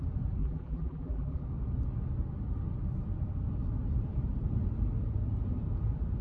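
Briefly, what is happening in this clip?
Steady low road and engine rumble inside a car cabin, heard while driving on a highway.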